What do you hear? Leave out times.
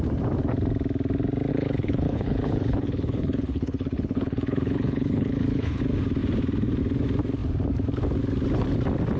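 Motorcycle engine running steadily while riding a rough dirt track.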